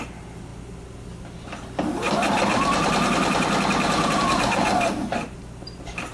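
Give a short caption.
Electric sewing machine stitching in about five separate runs, its motor whine rising as it speeds up and falling away as it stops.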